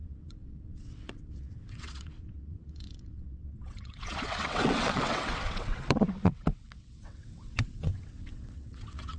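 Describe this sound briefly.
Small inflatable boat on the water with a steady low rumble and faint motor-like hum, water sloshing.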